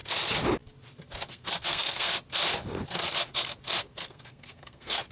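Brother standard-gauge knitting machine: a run of short metallic scrapes and rasps along the needle bed, about nine irregular strokes, as the needles and carriage are worked by hand with a metal tool.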